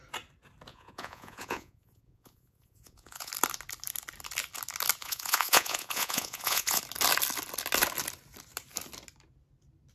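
Foil wrapper of a trading-card pack being torn open and crinkled, a dense crackling that lasts about six seconds and stops abruptly. It is preceded by a few faint clicks as the pack is taken from the box.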